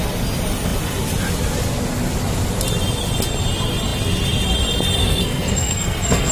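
A steady low rumble, with a few light metallic clicks about two and a half seconds in and again about four and a half seconds in.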